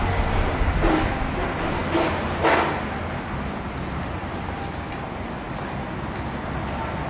Kaohsiung, Taiwan - in the street
Restaurant are cleaning and washing dishes, Traffic Noise, Sony Hi-MD MZ-RH1, Sony ECM-MS907